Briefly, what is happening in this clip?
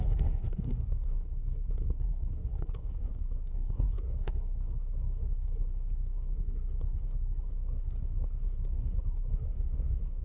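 Low, steady rumble of a car driving slowly, heard inside the cabin of a manual-gearbox Hyundai Avante AD (Elantra): engine and tyre noise.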